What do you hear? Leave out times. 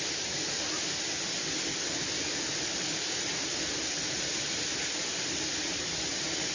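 Waterfall pouring down a rock face into a pool: a steady, even rush of falling water.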